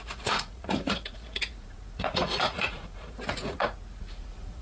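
Metal clanks and clicks as a pressure cooker's lid is turned, unlocked and lifted off the pot, in short groups about half a second, one second, two to three seconds and three and a half seconds in.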